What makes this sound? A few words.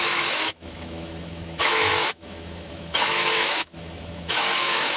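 router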